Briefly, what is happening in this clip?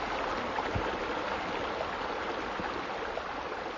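Waterfall sound.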